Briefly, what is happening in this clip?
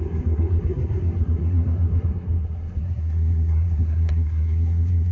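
Built 390 cubic-inch Ford V8 with headers and dual four-barrel carburetors, heard from inside the car, running with a deep steady rumble at low speed.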